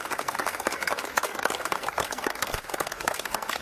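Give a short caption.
A crowd applauding: many hands clapping densely and unevenly.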